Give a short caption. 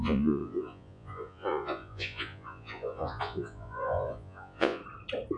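Close wet chewing and lip-smacking of people eating with their hands, with many small irregular clicks and smacks.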